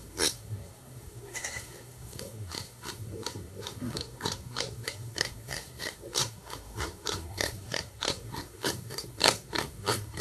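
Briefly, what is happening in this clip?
Fingernail scratched along the teeth of a plastic comb held close to a microphone.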